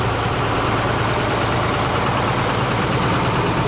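Tractor engine idling steadily with a low, even hum.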